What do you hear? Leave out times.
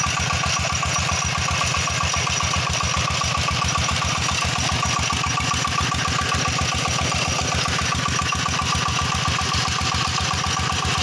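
Công nông two-wheel tractor's single-cylinder diesel engine chugging with a steady, rapid beat, working under load as it pulls a loaded cart.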